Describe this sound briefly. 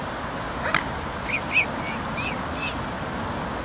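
Waterfowl calling.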